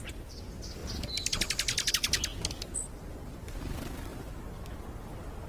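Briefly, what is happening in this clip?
Small songbirds chirping.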